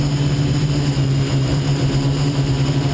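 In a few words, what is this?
quadcopter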